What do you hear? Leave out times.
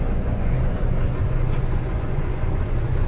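Mack ENDT673 Thermodyne turbocharged six-cylinder diesel of a 1978 Mack CF611 fire truck running at low speed as the truck rolls slowly along, heard from inside the cab: a steady low rumble.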